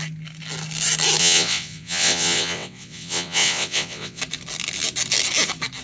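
A large plastic crochet hook drawing T-shirt yarn through stitches as single crochets are worked: a run of irregular scraping, rubbing strokes of the fabric strands dragging against the hook and the stitches.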